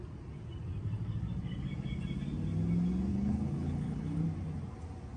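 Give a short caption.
A motor vehicle passes on the street.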